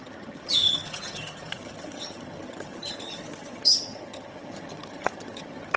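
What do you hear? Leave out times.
Peach-faced lovebird cutting and tearing paper with its beak: irregular crisp rustles and rips of paper, mixed with sharp small clicks and now and then a short high chirp.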